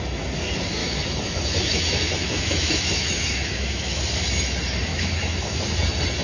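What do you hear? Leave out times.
Freight train of tank cars and covered hoppers rolling past, with a steady low rumble and high-pitched steel wheel squeal as it takes a curve.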